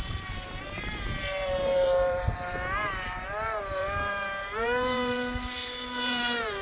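Electric motor of a radio-controlled F-22 model plane whining steadily, its pitch sliding up and down several times as the throttle is worked.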